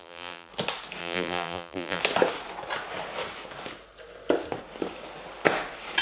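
Packaging being handled: irregular rustling, scraping and light knocks. A brief high tone comes near the end.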